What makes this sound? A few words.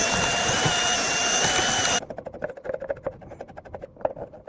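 power tool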